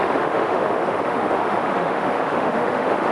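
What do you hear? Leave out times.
Steady rushing noise of a car driving along, the wind and road noise of the moving vehicle.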